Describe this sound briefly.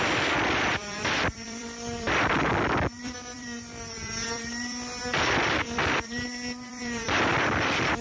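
A 12 V 775 DC motor grinder's abrasive disc cutting into a bundle of thin metal rods.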